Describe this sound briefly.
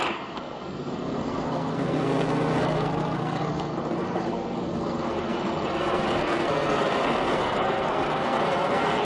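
Propeller-driven warplane engines droning loudly, their pitch sweeping up and down again and again.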